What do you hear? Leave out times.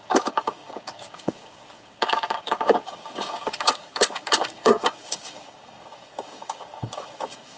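A Mini Special wheel arch being handled and pressed against the car body: scattered knocks, clicks and rustling.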